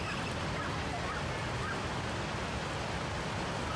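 Steady wind rumble on the microphone and surf wash, with a few faint short bird chirps over it.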